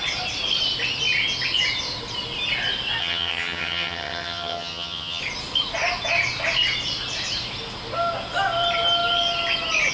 Green House Hostel, 桃米生態村 - Morning in the mountains
Bird calls, Early morning, Chicken sounds, Frogs sound
Zoom H2n MS+XY